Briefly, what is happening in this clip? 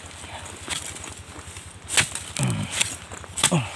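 A long-handled digging tool chopping into the soil and the base of a wild bamboo shoot to cut it free: one faint strike.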